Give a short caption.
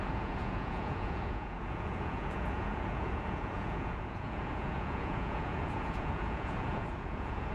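Steady cabin noise of an Airbus A330-300 in cruise flight: engine and airflow noise with a steady hum.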